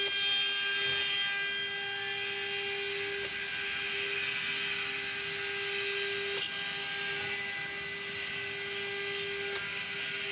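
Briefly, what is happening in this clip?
CNC router spindle running with a steady whine while its bit drills a series of holes in an acrylic sheet.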